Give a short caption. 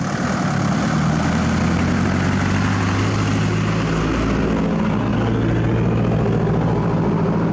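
Diesel dump truck engine running close by.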